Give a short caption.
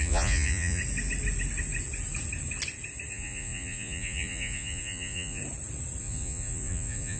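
Insects and birds in a tropical swamp.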